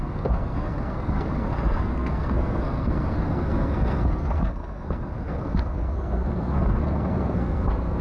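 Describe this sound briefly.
Heavy truck's cab interior noise while driving over a rough dirt road: steady low engine and tyre rumble with frequent short knocks and rattles as the cab jolts over the ruts.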